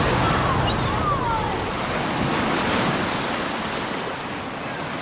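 Beach ambience: a steady wash of surf with some wind, with a couple of faint distant calls about half a second in, slowly fading out near the end.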